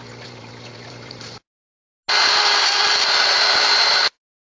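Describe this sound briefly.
Handheld rotary tool running at high speed with a steady whine, grinding down a plastic part.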